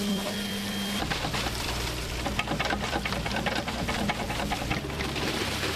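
A small excavator's engine running while wet concrete slides off its bucket into wooden formwork. From about one and a half seconds in there is a dense, rapid patter and rattle of gravelly concrete pouring and dropping.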